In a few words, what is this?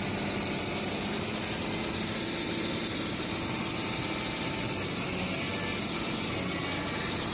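excavator engine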